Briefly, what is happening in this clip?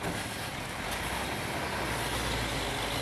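Diesel engines of heavily loaded log trucks running as they pass slowly on a dirt road.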